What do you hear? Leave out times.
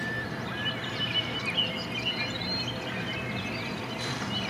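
Outdoor ambience: many small birds chirping and twittering over a steady low background hum, with a few faint knocks.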